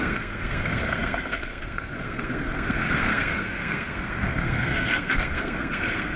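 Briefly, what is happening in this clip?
Skis sliding over packed snow, a steady scraping hiss.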